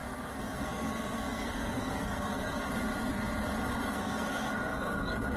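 Diesel air heater running steadily on its own after the glow plug has switched off: a continuous low combustion rumble with the hum of its fan, growing gradually louder. This is its normal running sound once the clogged atomizer screen has been cleaned.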